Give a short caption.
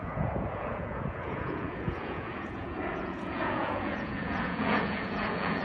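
Airplane flying over.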